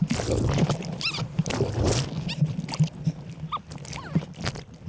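Whitewater splashing and sloshing against a camera at the water's surface on a bodyboard, in a quick run of irregular splashes, with a few short squeaky chirps about a second in and again near four seconds.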